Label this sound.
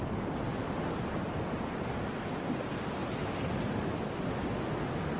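river rapids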